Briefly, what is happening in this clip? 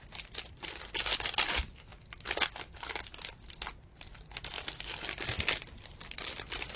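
Foil wrappers of 2019 Panini Prizm Baseball card packs crinkling and tearing as they are ripped open by hand, in irregular bursts.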